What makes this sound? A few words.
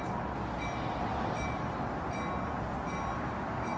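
train bell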